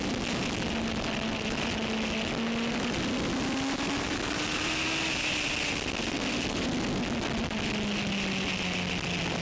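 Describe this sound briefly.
Suzuki GSX-R1000 engine lapping a circuit, heard over heavy wind rush on the microphone.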